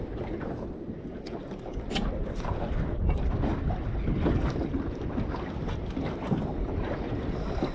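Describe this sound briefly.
Wind rumbling on the microphone aboard a small boat on choppy sea, with scattered short clicks and knocks.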